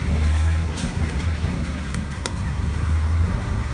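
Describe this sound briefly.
Low, pulsing rumble of a motor vehicle engine running close by.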